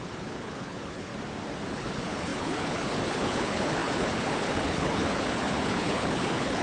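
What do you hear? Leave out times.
Arripas Waterfall's water rushing as one steady, even noise.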